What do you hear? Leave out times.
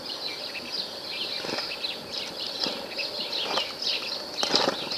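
Many small songbirds chirping and twittering without pause, with a few short soft knocks in between.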